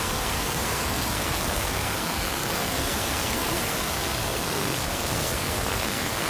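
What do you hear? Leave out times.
Loud, distorted wall of noise like static, made by dozens of video soundtracks layered on top of one another into a dense din with no sound standing out.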